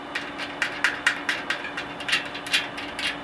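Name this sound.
bicycle tyre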